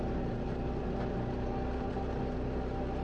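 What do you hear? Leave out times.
ATV engine running steadily as the machine drives up a gravel dirt trail.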